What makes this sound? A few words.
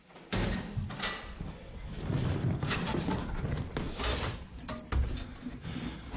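plastic crates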